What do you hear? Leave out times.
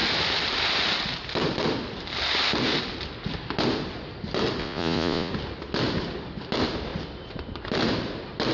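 Aerial fireworks shells bursting overhead.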